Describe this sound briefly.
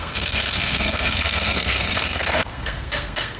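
Stick (arc) welding on angle iron with a coated electrode rod.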